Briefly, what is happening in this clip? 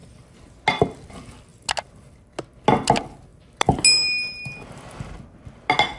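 A kitchen utensil clinking and knocking against a glass bowl while a salad is mixed: several separate sharp strikes.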